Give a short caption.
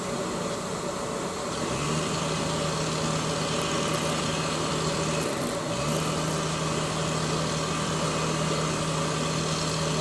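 Norman 20 Conquest cruiser's engine running at low speed.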